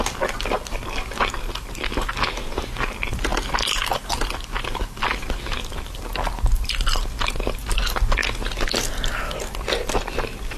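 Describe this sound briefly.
Close-miked eating of sea snails in spicy sauce: biting and chewing with wet, crackly crunches and clicks, going on without pause.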